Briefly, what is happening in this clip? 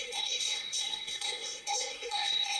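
Several cowbells of different pitches clanking irregularly as a herd of cows walks, their notes ringing over one another.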